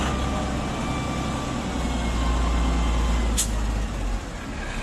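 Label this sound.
wheel loader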